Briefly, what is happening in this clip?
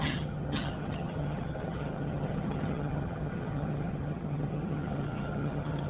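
Tram running along its rails, heard from inside the car: a steady rumble of the wheels and running gear.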